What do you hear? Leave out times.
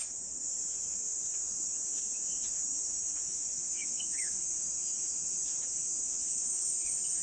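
A steady high-pitched insect drone.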